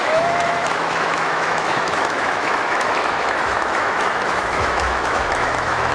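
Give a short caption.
A congregation clapping steadily in a church.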